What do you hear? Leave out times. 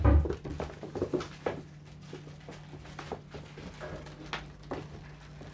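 Footsteps and a Weimaraner puppy's claws pattering and clicking on a wooden floor.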